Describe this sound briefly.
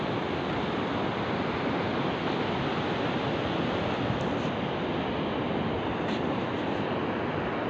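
Sea surf breaking and washing up over a flat sandy beach: a steady rushing.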